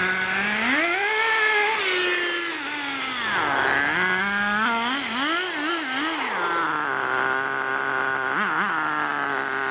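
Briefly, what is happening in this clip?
Ported .18 two-stroke nitro engine in an RC buggy, revving up and falling back again and again as the buggy is driven.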